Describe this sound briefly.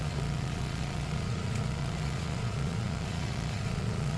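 Gasoline generator running at a steady drone.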